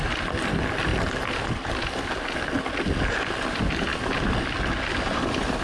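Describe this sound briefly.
Santa Cruz Heckler electric mountain bike being ridden on a trail: wind buffets the microphone while the tyres rumble and small knocks and rattles come from the bike.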